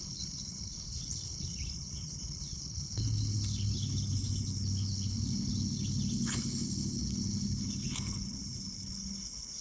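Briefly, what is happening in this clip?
Steady high-pitched chorus of insects such as crickets.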